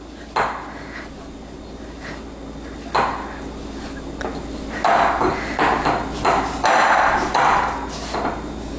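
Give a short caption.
Pizza dough being pressed and squeezed by hand in a glass mixing bowl: irregular soft knocks of the dough and hands against the glass, with the bowl shifting on the counter.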